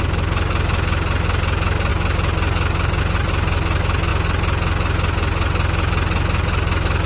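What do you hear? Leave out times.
New Holland L85 tractor's diesel engine idling steadily.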